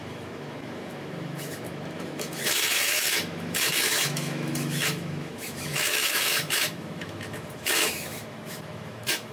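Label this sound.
cordless drill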